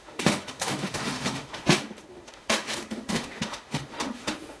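Sharp metallic clicks and handling noises from a .36 calibre Pietta 1851 Navy black-powder revolver being worked by hand, its hammer and cylinder turned between shots.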